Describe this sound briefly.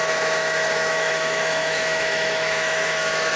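Handheld hair dryer running steadily at close range: a constant rush of air with a steady hum and a high whine from its motor and fan.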